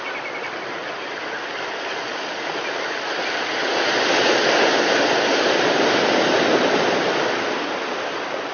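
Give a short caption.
Ocean surf washing onto the shore.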